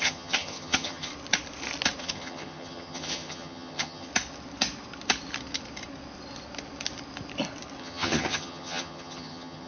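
A knife blade cutting and prying small bracket mushrooms off a tree trunk: a string of irregular sharp snaps and knocks, with a longer crackling stretch near the end.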